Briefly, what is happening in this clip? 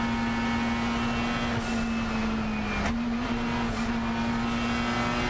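Race car engine heard from inside the stripped cockpit, pulling hard under load.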